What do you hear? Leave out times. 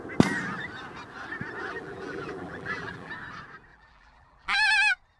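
A flock of pink-footed geese calling in a dense chorus.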